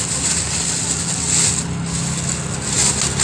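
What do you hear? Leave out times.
Plastic wrapping crinkling and rustling as a small flexible-leg gorilla tripod is handled and unwrapped.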